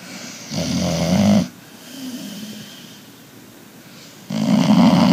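A sleeping pit bull mix dog snoring: two loud snores about four seconds apart, each lasting a little over a second, with a soft breath between them.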